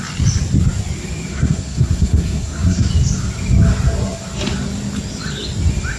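Small birds chirping, short repeated calls that come more often toward the end. Under them are irregular low bumps and rumble on the microphone.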